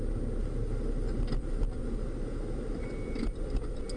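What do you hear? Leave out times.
Steady low rumble of road and engine noise inside a moving minivan's cabin, with a few light clicks and rattles.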